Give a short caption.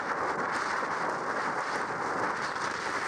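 Steady rush of wind on the microphone mixed with the sailboat's foaming wake and breaking waves, loud and continuous.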